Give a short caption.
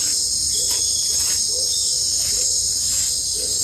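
Night chorus of rainforest insects, crickets and katydids, a steady high-pitched shrill of many overlapping tones.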